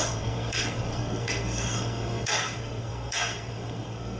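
Metal spoon and fork clinking and scraping against a plate while cutting up a piece of fried chicken, five short clicks spaced unevenly, the first and fourth the loudest.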